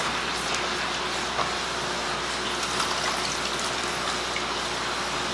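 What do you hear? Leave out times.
Steady bubbling and running water of an aerated aquarium, an air stone sending a column of bubbles up through the tank.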